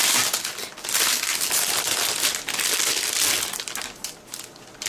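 Cellophane wrap crinkling as it is peeled off a spiral-bound planner: a run of crackly rustles that dies down about four seconds in.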